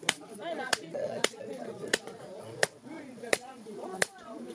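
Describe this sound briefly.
A hand-held knife blade chopping in steady, repeated blows.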